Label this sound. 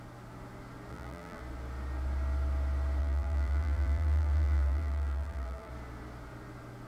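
computer fan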